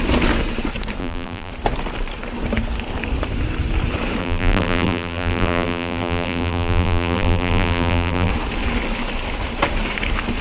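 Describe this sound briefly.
Cotic Flare mountain bike descending a gravel forest trail at speed: wind buffeting the camera microphone as a heavy rumble, with tyres on loose dirt and frequent sharp knocks and rattles from the bike over bumps.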